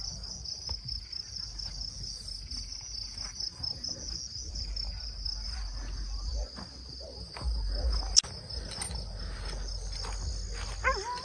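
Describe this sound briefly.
Insects trilling steadily in a high, rapidly pulsing chorus, like crickets.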